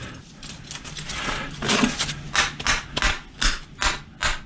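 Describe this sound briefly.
Hand hammer striking metal on a table fan motor's shaft assembly, knocking at the pin through the shaft to drive it out of the aluminum part. Three heavy blows come first.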